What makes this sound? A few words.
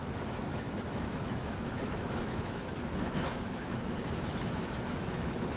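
car interior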